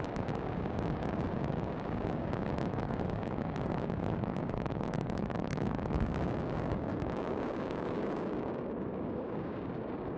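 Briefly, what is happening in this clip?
Massed fireworks going off together: a loud, dense crackle of many small bangs over a continuous wash of noise.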